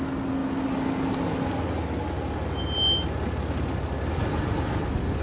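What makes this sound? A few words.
car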